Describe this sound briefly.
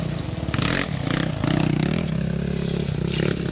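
Quad bike engines revving up and down, rising and falling in pitch throughout, with tyres scraping over gravel.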